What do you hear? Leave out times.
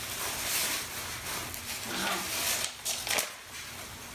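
Rustling and crumpling of thin taffeta hammock fabric and mesh bug net being handled and spread out on a table, with a few sharp clicks.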